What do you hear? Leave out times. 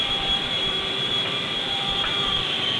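Mini remote-control helicopter's small electric motor and rotors running at a steady high-pitched whine.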